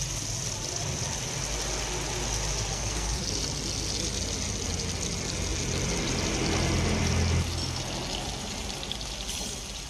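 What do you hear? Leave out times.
Masala-coated red snapper frying in oil on a flat tawa griddle, sizzling steadily.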